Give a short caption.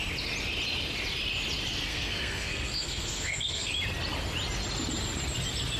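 Forest dawn chorus.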